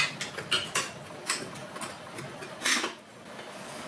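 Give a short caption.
Metal and plastic parts of an electric coffee grinder being handled and fitted together by hand: irregular clicks, clinks and light knocks.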